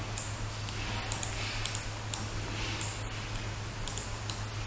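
A handful of faint computer mouse clicks, spaced irregularly about half a second to a second apart, over a low steady electrical hum.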